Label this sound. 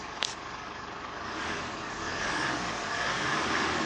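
diesel engine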